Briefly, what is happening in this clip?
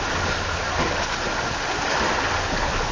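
Steady rush of water along the hulls of a Gemini sailing catamaran moving under sail at about 4 knots, mixed with breeze.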